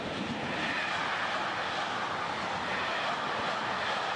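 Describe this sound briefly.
Intermodal container freight train running past close by at speed.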